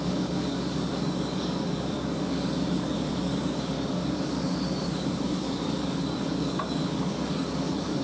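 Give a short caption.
Excavator's diesel engine running steadily, heard from inside the cab, with a faint high whine wavering in pitch over it.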